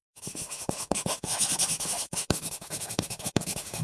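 A drawing tool scratching across paper in quick strokes, with short sharp taps where it meets the page; it starts about half a second in.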